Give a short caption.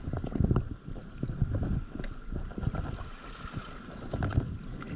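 Stand-up paddleboard paddling.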